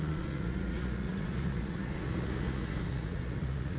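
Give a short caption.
Kawasaki Z1000's inline-four engine pulling at fairly steady revs while riding, under a constant rush of wind noise.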